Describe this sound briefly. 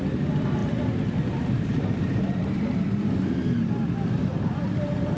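A stream of motorcycles riding slowly past one after another, their engines making a steady, unbroken rumble.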